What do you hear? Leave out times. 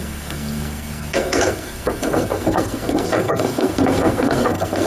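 The brass rack-and-pinion coarse focus of an early-1900s Watson & Son student microscope being turned by hand, its rack fitted with newly cut phosphor-bronze teeth.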